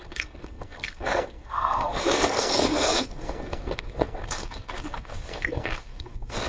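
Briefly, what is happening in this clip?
Close-miked eating of stir-fried instant noodles.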